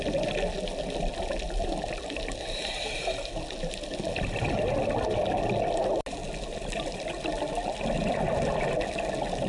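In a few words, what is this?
scuba bubbles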